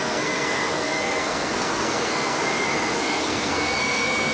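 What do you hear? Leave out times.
Harrier jump jet's Rolls-Royce Pegasus turbofan heard from inside the cockpit in flight.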